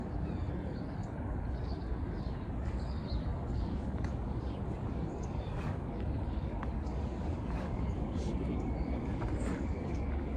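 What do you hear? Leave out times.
Outdoor city-park ambience: a steady low rumble of the surrounding city with scattered short bird chirps.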